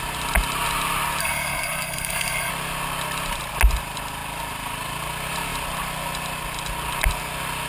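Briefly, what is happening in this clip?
Off-road motorcycle engine running at low, fairly steady revs, heard from on the bike.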